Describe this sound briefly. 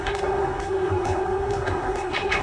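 A few light metallic clicks as a bolt with a spring washer is handled and threaded in by hand near a motorcycle's rear sprocket, over a steady background hum.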